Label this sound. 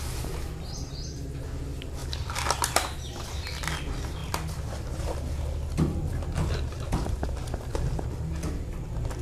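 bird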